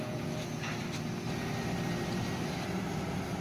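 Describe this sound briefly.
Covered hopper cars rolling slowly on jointed track during a switching move, wheels squealing and clacking on the rails.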